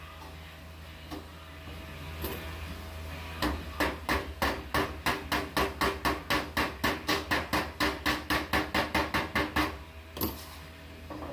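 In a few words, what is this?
hammer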